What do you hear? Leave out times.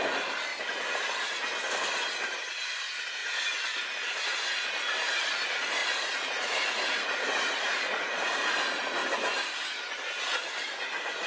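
Freight cars of a long mixed freight train rolling past close by.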